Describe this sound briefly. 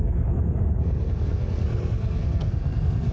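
Motorcycle engine running on the move in town traffic.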